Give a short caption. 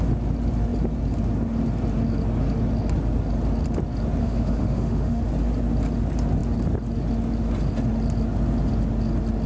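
Hotchkiss M201 jeep's four-cylinder flathead engine running steadily under way, heard from the open cab over constant road and wind noise, with light rattles from the jeep's body and fittings.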